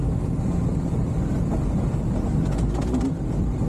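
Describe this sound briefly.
A motor vehicle running steadily on the move, with constant low engine and road noise.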